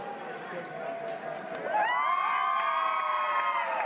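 Spectators shouting and cheering, with many voices rising together in a loud burst about two seconds in and held for about two seconds, over a background murmur of voices.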